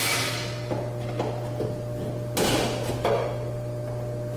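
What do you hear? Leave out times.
Metal electrical service panel cover being fitted back on: scattered knocks and clanks.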